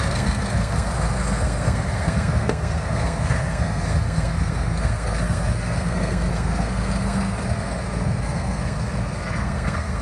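Small diesel shunting locomotive's engine running steadily as the locomotive moves slowly along the track, a low rumble with a hum that swells and fades a little.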